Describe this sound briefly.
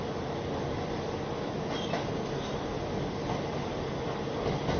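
Interior running sound of a KiHa 40 diesel railcar: its N-DMF13HZI diesel engine drones steadily under way.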